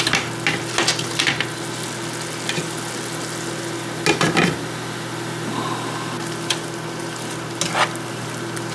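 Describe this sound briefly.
Butter and chopped peppers, onions and mushrooms sizzling in a nonstick frying pan while a plastic spatula stirs them, with frequent clicks and scrapes of the spatula against the pan.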